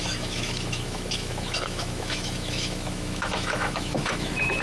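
Scattered light clicks and knocks, with a few sharper ones about three and a half seconds in, then a cat starts a drawn-out meow near the end.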